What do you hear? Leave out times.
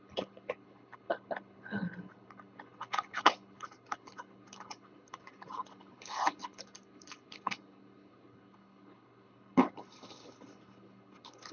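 Trading-card packs and their cardboard box being handled, with a few knocks and taps.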